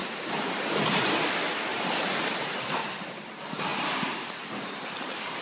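A horse swimming in an equine pool, the water splashing and churning around it, with a louder surge of splashing about a second in.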